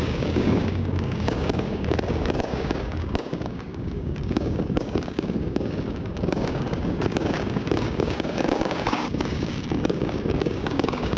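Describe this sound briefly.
Many fireworks and firecrackers going off at once in a continuous barrage of bangs and crackling.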